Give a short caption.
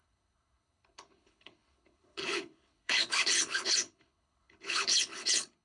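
Metal saw file rasping across a hand saw's steel teeth, sharpening them to a rip-saw pattern.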